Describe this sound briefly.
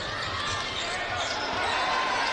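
Game sound from an indoor college basketball arena: the basketball bouncing on the hardwood court over a steady background of crowd noise.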